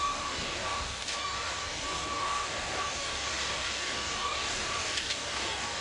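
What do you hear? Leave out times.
A ready-mix concrete truck's backup alarm beeping at an even pace as the truck reverses, over the steady low running of its diesel engine.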